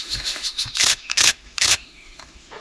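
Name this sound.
camera shutter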